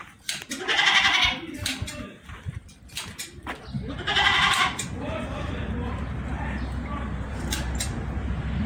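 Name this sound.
goat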